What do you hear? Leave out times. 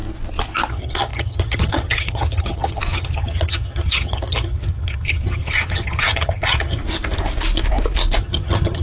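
Close-miked eating sounds: steady chewing with many sharp, irregular crunches from a mouthful of rice, spicy beef and raw petai and young jengkol beans.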